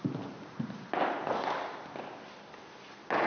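A few irregular sharp knocks and thuds, each dying away with an echo. One comes just over a second in and the loudest, sharpest one comes near the end.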